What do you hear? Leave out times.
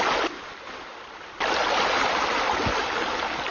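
Water pouring over rock waterfalls into a pool.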